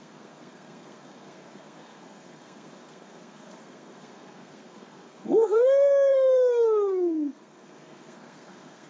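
A single long, high cry, rising and then falling over about two seconds, from the small TV/VCR combo's speaker as the VHS tape plays, over a steady low hiss.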